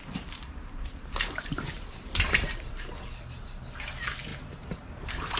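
Footsteps wading through shallow creek water, with irregular splashes and sloshes every half second or so.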